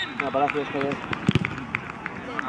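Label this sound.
voices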